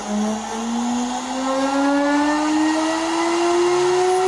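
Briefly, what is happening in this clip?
FoxAlien 1.5 kW air-cooled VFD spindle spinning up toward 24,000 RPM.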